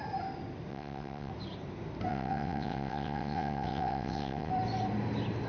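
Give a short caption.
A husky-type dog whining.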